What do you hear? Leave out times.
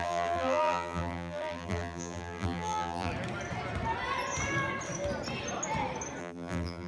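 A basketball dribbled on a hardwood gym floor, with repeated bounces, under indistinct voices of players and spectators echoing in the gym.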